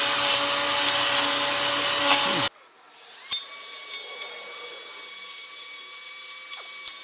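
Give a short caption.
Ryobi 40V Expandit battery trimmer running steadily through weeds, a whine over a hiss with a couple of sharp ticks.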